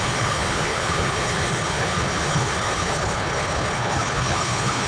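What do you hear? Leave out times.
Boeing C-17 Globemaster III's four turbofan engines at low taxi thrust as the transport rolls past: a steady jet roar with a thin, steady high whine over it.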